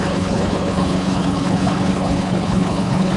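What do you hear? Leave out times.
Cessna 150's four-cylinder Continental O-200 engine and propeller in cruise flight, heard inside the cockpit as a loud, steady, unchanging drone.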